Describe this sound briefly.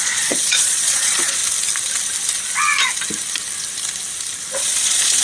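Sliced onions sizzling in hot oil in a frying pan, with a wooden spatula scraping and clicking against the pan as they are stirred.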